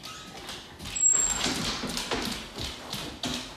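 A wolfdog's claws clicking on wooden stairs and a hardwood floor as it walks, an uneven run of light taps.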